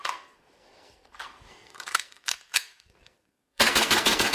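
Gas blowback airsoft pistol: a few quiet handling clicks, then, near the end, a rapid full-auto burst of sharp shots with the slide cycling.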